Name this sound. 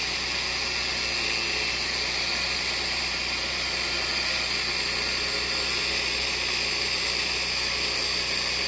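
angle grinder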